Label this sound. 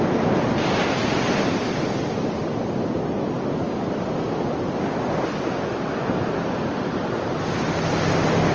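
ocean surf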